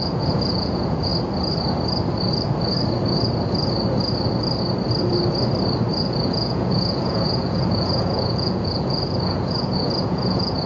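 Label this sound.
cricket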